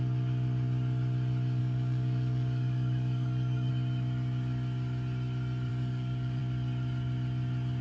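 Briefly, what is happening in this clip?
Dental suction unit's motor running with a loud, steady hum.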